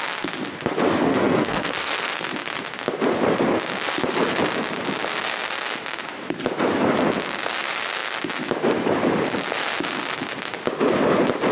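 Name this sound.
fireworks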